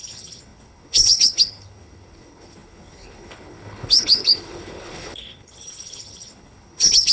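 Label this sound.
songbird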